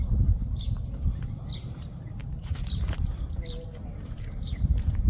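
Wind buffeting a phone's microphone as a low, uneven rumble, with a small bird chirping over it in short high notes about once a second.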